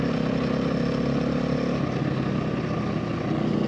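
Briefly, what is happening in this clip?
KTM dirt bike engine running steadily at an even pitch.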